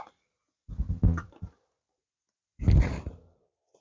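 A man's breath: three short exhales, one at the start, one about a second in and one near three seconds, with dead silence between them.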